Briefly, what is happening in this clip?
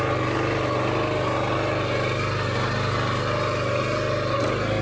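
Small gas engine on a Countyline 30-ton hydraulic log splitter running steadily, running pretty good after a carburetor clean.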